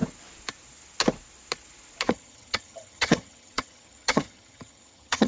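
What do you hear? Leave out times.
A small hammer tapping on the shaft end of a Briggs & Stratton engine's electric starter motor, working on its plastic starter gear.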